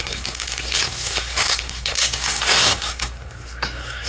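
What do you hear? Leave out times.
Clear plastic resealable bag crinkling and rustling as a packet of watercolour board is worked out of it by hand.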